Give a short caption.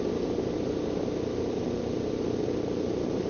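Domestic cat purring, a steady low rumble that holds even throughout.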